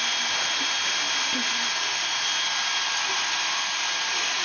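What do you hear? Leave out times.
Handheld hair dryer switched on and blowing hot air.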